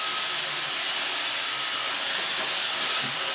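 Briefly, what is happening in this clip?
iRobot Roomba robot vacuum running over a wooden floor: a steady whirring hiss with a faint high whine. A few short knocks come through it now and then.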